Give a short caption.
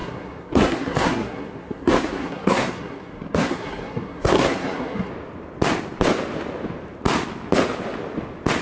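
Funke Corolla Variations 30 mm firework battery firing.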